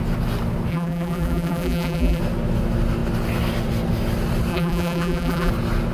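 Paper towels rustling and crinkling faintly as hands squeeze a hot baked potato open, over a steady low hum.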